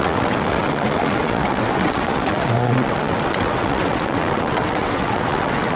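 Steady rain falling, with individual raindrops ticking sharply and irregularly on nearby surfaces, and a brief low hum about three seconds in.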